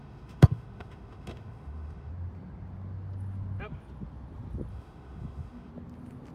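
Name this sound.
soccer ball kick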